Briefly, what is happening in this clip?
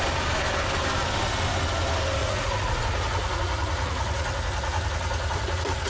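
A utility vehicle's engine running steadily and slowly fading, over a low wind rumble on the microphone.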